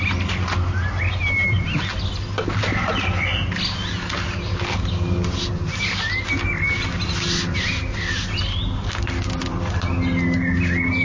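Small birds chirping in short, repeated calls over a steady low hum, with scattered sharp clicks and knocks.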